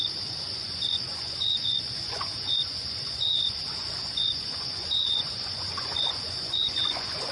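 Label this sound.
crickets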